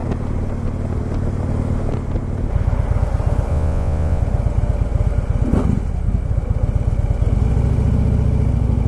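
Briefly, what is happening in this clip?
Harley-Davidson Freewheeler trike's Twin Cam 103 V-twin on its factory exhaust, heard from the rider's seat.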